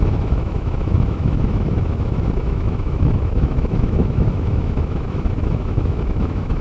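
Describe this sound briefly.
Honda NC 750X parallel-twin motorcycle riding steadily, heard as a low, even rumble of engine and wind noise.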